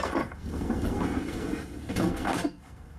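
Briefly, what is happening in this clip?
Wooden knocks and clatter from the motorhome's kitchen cabinetry and countertop being handled.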